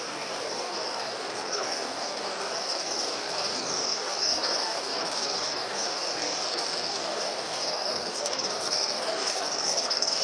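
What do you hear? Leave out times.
A flock of swifts screaming.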